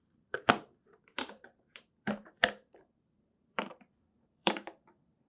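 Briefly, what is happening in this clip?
Hard plastic parts of a toy ambulance doctor playset being handled: a string of separate clicks, knocks and short rattles as the case's lid is opened and the plastic doctor tools are taken out and set in place.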